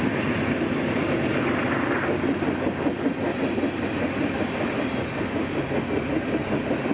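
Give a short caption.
BNSF freight train passing.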